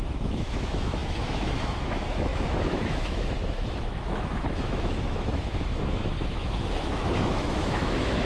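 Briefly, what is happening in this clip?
Steady wind buffeting the microphone over the wash of sea waves breaking close by.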